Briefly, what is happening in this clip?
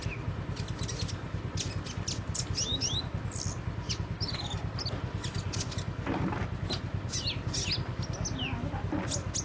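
Male kolibri ninja sunbird chirping: a rapid series of thin, high chirps and short rising and falling twitters, over a steady low hum.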